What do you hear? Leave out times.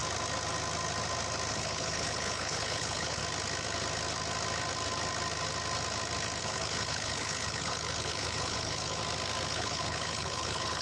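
Tractor engine running steadily under load, driving a Super Shaheen canola thresher through its PTO shaft; the thresher's spinning drum and blower add a steady whine over the engine's low hum.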